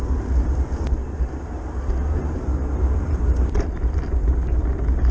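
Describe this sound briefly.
Steady wind and road rumble on the microphone of a camera riding on a moving bicycle.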